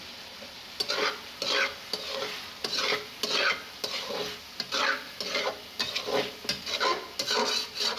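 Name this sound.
stirring pan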